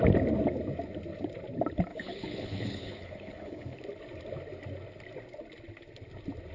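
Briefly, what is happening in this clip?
Scuba breathing through a regulator, heard underwater.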